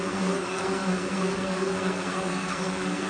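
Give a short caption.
Electric motors and 12-inch propellers of a homebuilt electric rotor-wing craft buzzing steadily in flight, with a faint higher whine that wavers up and down in a slow, regular cycle as the wings turn.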